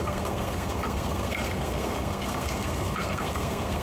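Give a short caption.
Rain falling on a corrugated metal roof, heard from beneath: a steady patter with scattered louder drops ticking on the sheet metal.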